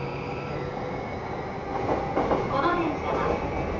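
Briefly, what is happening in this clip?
Onboard sound of a JR East E235 series motor car: the traction inverter and motors whine in a steady high tone, with several tones rising in pitch as the train accelerates.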